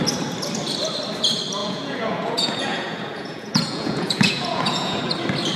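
Basketball game on a hardwood gym floor: the ball bouncing and scattered knocks of running feet, with short high sneaker squeaks and voices in the background, echoing in a large hall.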